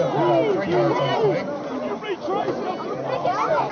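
Several people talking at once close to the microphone: overlapping spectator chatter, with no single voice standing out.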